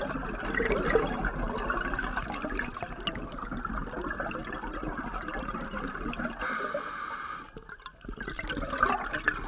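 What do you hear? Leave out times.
Scuba diver breathing through a regulator underwater.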